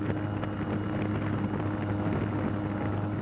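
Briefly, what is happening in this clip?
Rushing air over an RC glider's onboard camera in flight.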